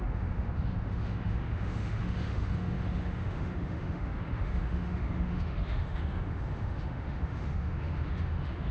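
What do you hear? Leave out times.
Steady low outdoor background rumble, with no meows or other distinct sounds standing out.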